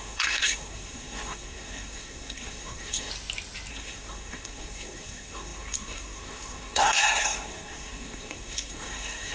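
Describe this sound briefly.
Stainless steel ladle and bowls clinking as curry is served: scattered sharp metallic clinks, each with a short ring.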